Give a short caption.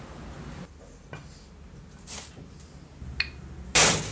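Knocks on a wooden block held over a circular saw's metal motor housing, tapping a part home over the armature bearing. About five knocks.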